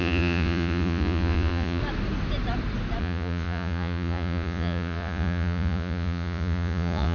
頭家公園, Tanzi Dist., Taichung City - in the Park
in the Park, Traffic sound, A group of older people chatting at the junction, Childrens play area, dog sound, Binaural recordings, Sony PCM D100+ Soundman OKM II